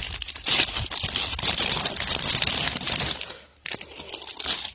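Clear plastic bag crinkling as it is handled: continuous crinkling for about three seconds, then two short bursts.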